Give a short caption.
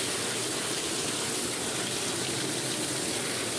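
Steady hiss of a faucet sprayer's hot water jet hitting a dusty finned refrigeration coil and splashing into a stainless steel sink. The water is sprayed through the coil backwards to wash the packed dust out of the fins.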